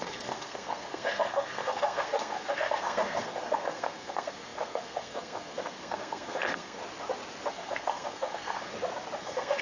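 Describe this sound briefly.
Guinea pigs making soft, rapid chattering calls that run on throughout, with a few sharp clicks.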